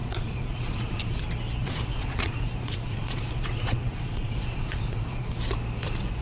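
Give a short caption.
A stack of trading cards being flipped through by hand, each card slid off the stack.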